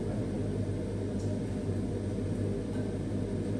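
Steady low hum and rumble, level and unbroken, like a running motor or fan.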